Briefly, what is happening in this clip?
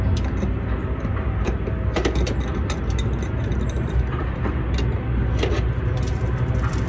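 Light metallic clicks and rattles of a floodlight fixture and its mounting hardware being handled and fitted against a porch ceiling, scattered irregularly throughout, over a steady low rumble.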